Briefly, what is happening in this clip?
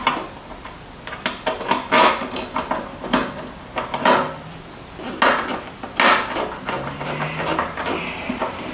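Hand tools clinking and tapping against the steel bolts and bracket of a stainless steel flip-up license plate mount while its bolts are hand-tightened with a screwdriver and wrench. Irregular small metal clicks, with about six sharper clanks spread through.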